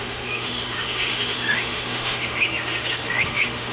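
Young turkeys peeping in the brooder barn, a scatter of short high chirps that grows thicker toward the end, over a steady high insect drone and a low hum.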